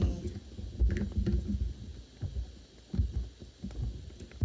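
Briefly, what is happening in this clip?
Handling noise on the recording phone's microphone while the lens is covered.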